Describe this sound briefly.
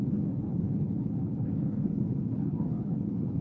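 Steady roar of a Boeing jet airliner's engines and rushing air heard inside the passenger cabin during the descent on final approach, with faint passenger chatter beneath it.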